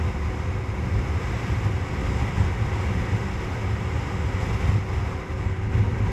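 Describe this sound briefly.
Wind rushing over the microphone of a motorcycle riding at highway speed, a steady heavy rumble with the engine's hum and tyre noise underneath.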